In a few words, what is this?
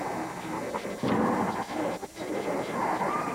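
cheerleaders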